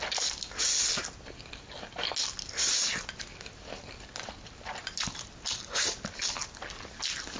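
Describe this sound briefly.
Close-up eating sounds of spicy cold mixed noodles: a run of wet slurps as the noodles are sucked in.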